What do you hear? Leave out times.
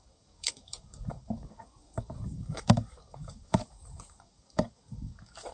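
Irregular knocks, clunks and scrapes of an e-bike being eased through a narrow gap beside a steel gate post.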